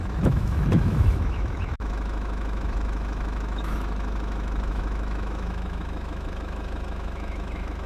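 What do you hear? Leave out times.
Birds chirping.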